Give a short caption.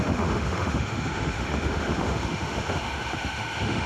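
Sign truck's engine idling steadily, with its even hum and some low rumble that swells and eases.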